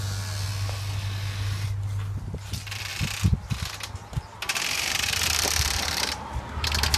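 Footsteps up porch steps, with the clicks and knocks of a storm door and front door being opened, over a steady outdoor hum. The sharpest knocks come about three seconds in.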